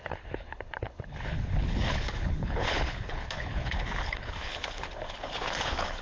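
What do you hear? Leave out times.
A person moving through dry leaf litter and brush on a rocky slope.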